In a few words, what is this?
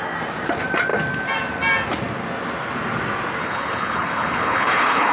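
rooster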